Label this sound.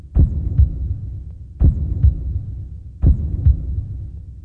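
thumping beat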